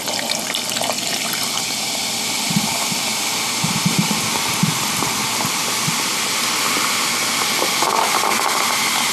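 Sparkling cranberry drink poured into a glass and fizzing: a steady hiss of bubbles, with a few small clicks.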